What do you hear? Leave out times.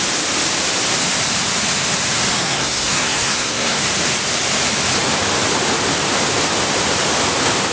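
A large curtain waterfall pouring steadily: an even, unbroken rush of falling water.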